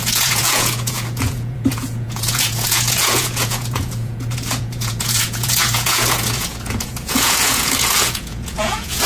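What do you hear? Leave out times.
Foil trading-card packs being torn open and crinkled by hand.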